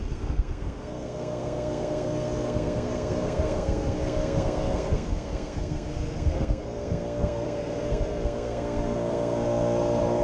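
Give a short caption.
Small two-stroke moped engine running under way, one continuous engine note.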